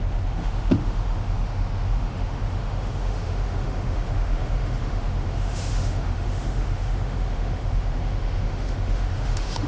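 KAMAZ truck's diesel engine idling, a steady low rumble heard inside the cab. There is a single knock about a second in and a short hiss about five and a half seconds in.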